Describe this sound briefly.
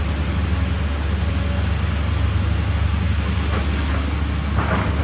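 Kobelco hydraulic excavator's diesel engine running steadily while it digs limestone.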